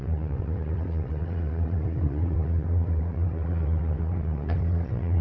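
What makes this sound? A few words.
cable car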